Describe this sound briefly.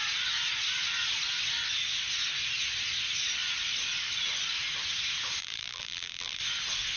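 Dense, steady chorus of high-pitched calls from the tree canopy.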